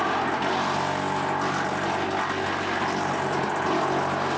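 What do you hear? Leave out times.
Skorpion 500EB stationary drum wood chipper running under load while chipping wood: a loud, steady machine drone with a dense hiss over it, unbroken throughout.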